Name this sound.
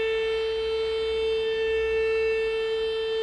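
siren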